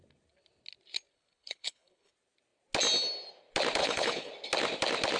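Semi-automatic pistol firing in an IDPA course of fire: a single shot about three seconds in, then a fast string of shots in two quick clusters. A few faint clicks come first.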